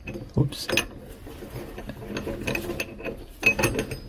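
Brass union fitting being handled and threaded by hand onto a pipe fitting: scattered small metallic clicks and scrapes.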